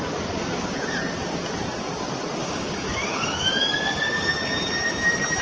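A sports ground's motor siren winds up over about a second, starting about two and a half seconds in, then holds a steady tone and begins to wind down near the end. Under it runs a steady rushing background noise.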